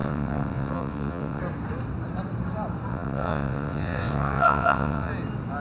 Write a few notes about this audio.
Mont Royal ave, Zoom MH-6 and Nw-410 Stereo XY